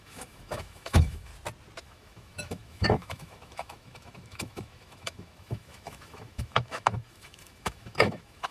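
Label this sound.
whisk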